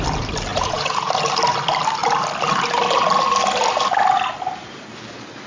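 Wine pouring from a bottle into a glass, faint liquid trickling and gurgling that dies away about four and a half seconds in.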